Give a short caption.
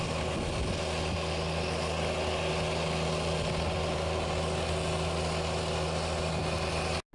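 Small utility vehicle engine (a John Deere Gator) running steadily close by at an even, unchanging pitch.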